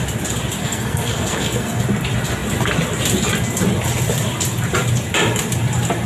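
Steady hiss of cold liquid-oxygen vapour escaping at a tanker trailer's unloading valves and hose connection, over a low steady hum, with a couple of short knocks about two and a half and four and a half seconds in.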